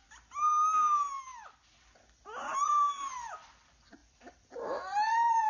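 Young puppy howling: three short howls, each about a second long, rising and then falling in pitch, the last trailing off lower near the end.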